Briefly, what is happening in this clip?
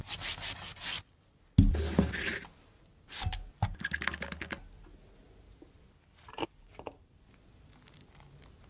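A run of close-up food-preparation sounds: bursts of rapid scraping and rubbing strokes with short pauses between them, among them a fresh wasabi root being grated on a wooden board grater.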